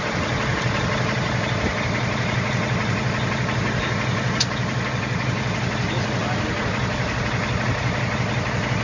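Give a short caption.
Kenworth utility truck's diesel engine idling steadily with a low throb.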